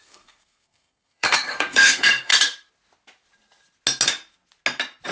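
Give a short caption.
Vertical bandsaw running and cutting through a metal plate.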